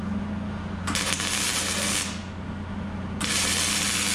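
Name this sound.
arc welder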